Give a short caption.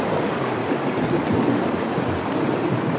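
Seawater lapping and washing against a rocky shoreline, a steady uneven wash with one brief sharp tick late on.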